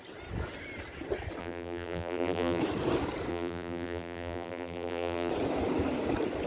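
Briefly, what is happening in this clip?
Sea surf washing and breaking against shoreline rocks.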